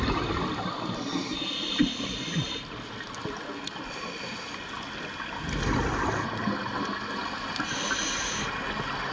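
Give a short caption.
Scuba diver breathing through a regulator underwater.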